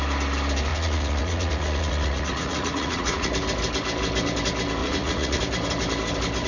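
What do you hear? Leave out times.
Sea-Doo jet boat's Rotax 717 two-stroke twin-cylinder engine running, freshly fitted with a new rotary valve and shaft and running smoothly.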